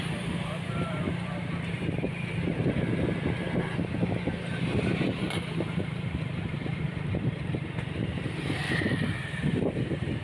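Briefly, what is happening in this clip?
Street traffic heard from a moving vehicle: a steady engine drone with motorcycles and cars passing, and a few indistinct voices.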